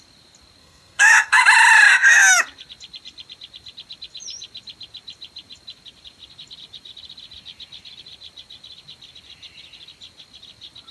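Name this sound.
rooster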